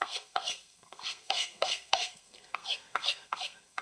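A small knife blade being stropped on a strop board with quick alternating strokes, about three scraping strokes a second.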